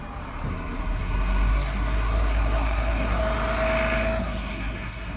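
Open-top double-decker tour bus moving past close by, its engine rumbling deep and loud, swelling about half a second in and easing off near the end, with a steady whine in the middle.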